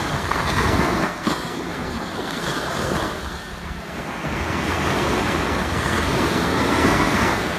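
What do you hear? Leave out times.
Small waves breaking and washing up a sandy beach, the surf swelling and easing.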